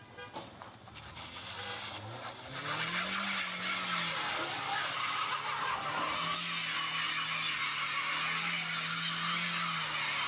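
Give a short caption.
A car engine revving hard under load while its driven wheels spin with a squeal, struggling for grip on a steep climb.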